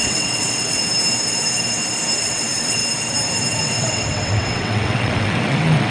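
Altar bells ringing at the elevation of the chalice after the words of consecration: a bright, high, sustained ringing that dies away about four to five seconds in.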